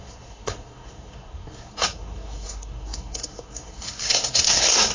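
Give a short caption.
A few sharp clicks as trading cards and plastic top loaders are handled.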